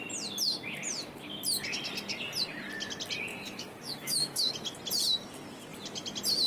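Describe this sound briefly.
Wild turkey poults peeping.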